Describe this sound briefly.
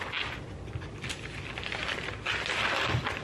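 Plastic vacuum-sealer bags crinkling and rustling in irregular bursts as ears of corn are slid into them, with a few sharp clicks from handling.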